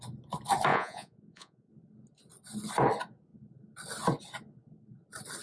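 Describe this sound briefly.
Kitchen knife slicing a green pepper into thin strips on a wooden cutting board: five slow, separate cuts, each a short crunch through the pepper ending in a knock of the blade on the board, one of them lighter than the rest.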